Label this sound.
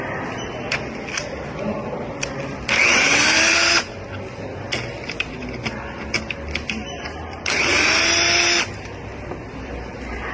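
electric screwdriver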